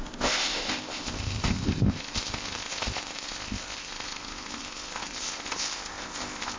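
BMX bike being wheeled along by a rider on foot, with rattles and scuffs and a cluster of low thumps about one and a half seconds in, over a steady background hiss.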